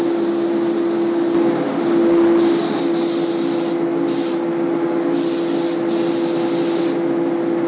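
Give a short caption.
Gravity-feed paint spray gun spraying on compressed air: a loud steady hiss over a steady low hum, the high part of the hiss stopping and starting several times as the spray is shut off and resumed.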